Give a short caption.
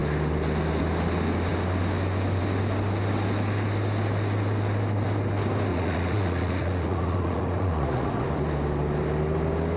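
Kawasaki Ninja 1000's inline-four engine under way, heard from a helmet-mounted camera.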